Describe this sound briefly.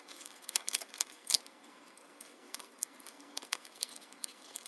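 Rigid plastic photo card sleeves being handled: faint, scattered crinkles, rustles and small ticks as the adhesive seal strips are peeled and the sleeved cards are squeezed into plastic binder pocket pages.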